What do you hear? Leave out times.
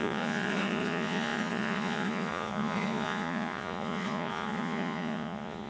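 Engine and propeller of a Pilot-RC Laser 103" V1 large-scale aerobatic model plane in flight at high throttle.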